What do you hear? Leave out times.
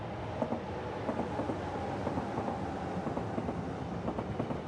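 Electric subway train passing.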